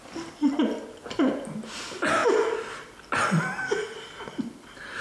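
Spicy instant noodles being slurped off chopsticks and eaten, mixed with short bursts of laughter.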